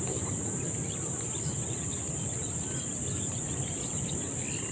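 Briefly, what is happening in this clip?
Steady high-pitched drone of insects such as crickets.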